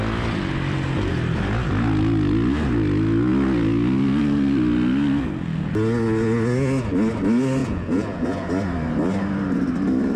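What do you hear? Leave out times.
Motocross dirt bike engine being ridden hard, revving up and down over and over, its pitch rising and falling with the throttle and gear changes.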